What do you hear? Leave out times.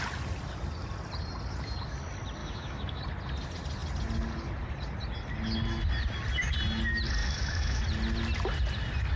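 Small wild birds chirping and calling intermittently around a pond, over a steady low rumble.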